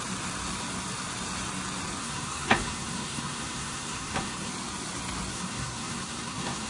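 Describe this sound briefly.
Ground beef, onions and chopped mushrooms sizzling steadily in a pan cooked without oil. The food is being stirred, with a few sharp knocks of the utensil against the pan.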